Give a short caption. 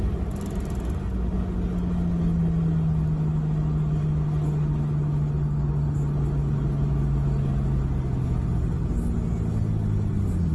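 Toyota Soarer's 1JZ straight-six under hard acceleration, heard inside the cabin.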